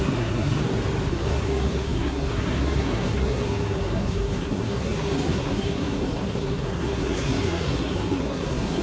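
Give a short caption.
Steady street traffic noise, with a constant hum running under it.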